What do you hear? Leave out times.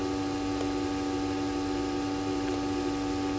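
Steady electrical hum made of several unchanging tones over a constant background hiss.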